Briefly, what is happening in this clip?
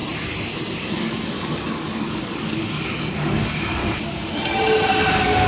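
Sydney Trains Millennium double-deck electric train rolling along the platform with a steady rumble of wheels on rails.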